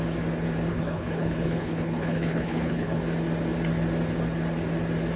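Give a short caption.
Microwave oven running with a steady electrical hum, unchanging, with a few faint light clicks over it.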